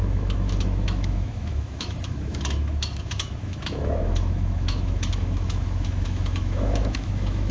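Large fishing boat's diesel engine running with a deep steady beat. It eases off about one and a half seconds in and picks up again a few seconds later, with sharp ticks over it.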